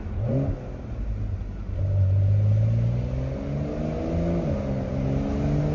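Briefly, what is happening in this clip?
Porsche 911 (992) Cabriolet's twin-turbocharged flat-six engine on the move, its note stepping up and down in pitch with throttle and gear changes and rising in revs several times, heard from the cabin with the top down.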